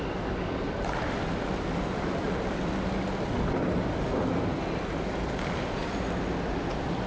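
Steady low rumbling background noise of an outdoor walk, with a brief louder swell about three and a half seconds in.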